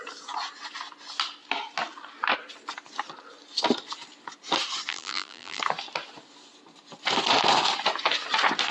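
Paper model-kit instruction sheet being unfolded and handled: scattered sharp paper crackles, then a longer stretch of rustling near the end.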